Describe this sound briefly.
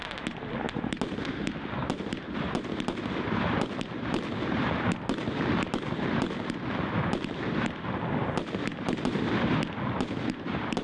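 Fireworks display: a fast, irregular string of bangs and crackles from bursting aerial fireworks.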